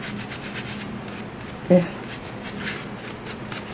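Light, scratchy rubbing of a hand on paper and cardboard, a string of short scrapes, with a brief voice sound about two seconds in.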